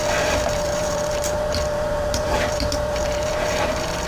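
A handful of soft computer mouse clicks in the first three seconds, over a steady electrical hum.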